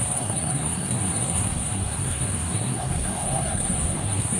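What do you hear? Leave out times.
Outdoor ambience.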